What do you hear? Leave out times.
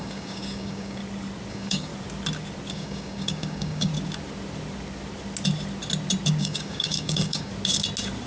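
Razor blade scraping and clicking against the glazed porcelain rim of a vase in short, scattered strokes, as half-cured clear epoxy residue is scraped off.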